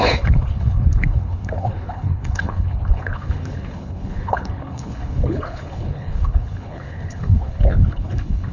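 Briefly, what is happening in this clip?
Tucktec folding kayak being paddled.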